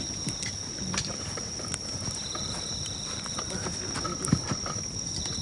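A steady high insect trill, crickets or katydids singing, with scattered faint clicks and soft knocks from camp gear being handled.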